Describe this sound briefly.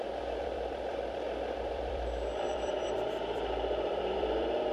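Radio-controlled model machinery running with a steady mechanical noise.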